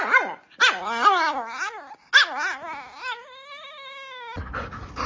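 Chihuahua howling: a string of short wavering yowls, then one long drawn-out howl that cuts off abruptly about four and a half seconds in.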